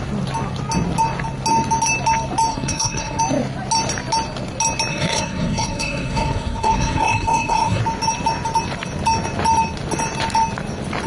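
Small livestock bells clinking irregularly, several strikes a second, all at much the same ringing pitch.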